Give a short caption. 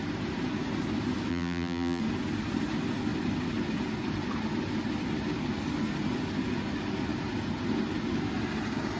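Coal forge's air blower running with a steady low drone as it blows the fire.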